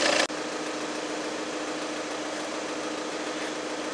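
2.0-litre TDI turbodiesel engine idling, heard loud and close from beneath the car. About half a second in it cuts off abruptly to a quieter, steady hum with a faint low tone.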